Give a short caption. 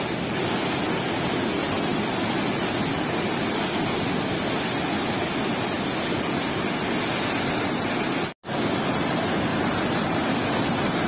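Loud, steady rush of water pouring through a weir's sluice gate into churning whitewater.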